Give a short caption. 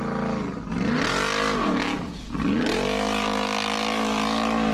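Unlimited-class Formula Offroad buggy's engine revving hard under load as it climbs a steep gravel hill on paddle tyres, the revs rising and falling again and again with longer stretches held high.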